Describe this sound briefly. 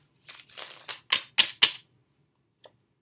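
A tarot deck shuffled by hand: rustling shuffles.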